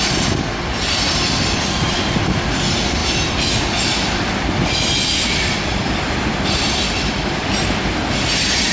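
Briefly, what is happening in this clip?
Freight train tank cars rolling past on curved track.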